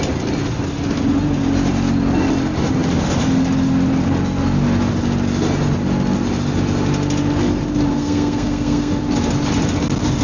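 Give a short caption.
Bus engine and drivetrain heard from inside the passenger saloon while driving: a steady droning hum that slowly rises and falls in pitch with the speed, over road noise and small rattles from the body. The bus is running in limp mode.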